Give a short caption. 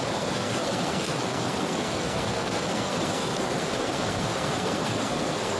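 Small rocky stream rushing steadily over rapids and stones.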